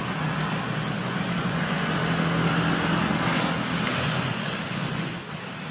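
Steady outdoor background noise: a hiss with a low steady hum beneath it, swelling through the middle and dropping suddenly near the end.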